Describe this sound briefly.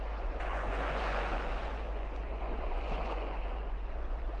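Small sea waves breaking and washing up a sandy shore.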